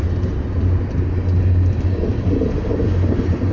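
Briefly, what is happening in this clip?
Freight train cars rolling past: a steady low rumble of wheels on rail, with occasional sharp clacks.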